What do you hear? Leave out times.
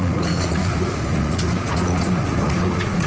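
Komatsu tracked hydraulic excavator's diesel engine running steadily, with frequent metallic clicks and clanks over it.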